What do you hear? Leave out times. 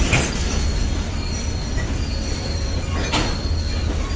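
Norfolk Southern diesel freight locomotives passing with a steady drone.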